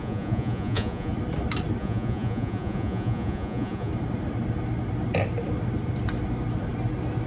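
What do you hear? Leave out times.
Cooking sounds.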